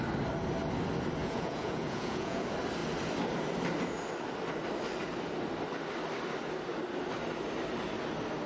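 Subway train pulling into the station along the platform: a steady rumble and rush of steel wheels on the rails, with a faint thin wheel squeal just after the start and again near the end.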